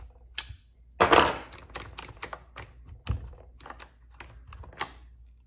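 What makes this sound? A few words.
nut driver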